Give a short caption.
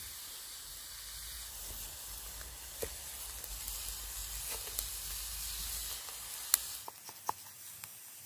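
Diced meat sizzling in a hot pan over a wood fire.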